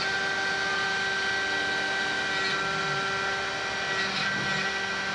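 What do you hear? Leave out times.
CNC milling machine running, its spindle driving an end mill through a metal block: a steady mechanical whine made of several held tones.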